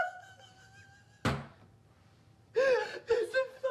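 Two men laughing hard: one held, high-pitched laugh, then a single thump a little under one and a half seconds in, and loud bursts of laughter again near the end.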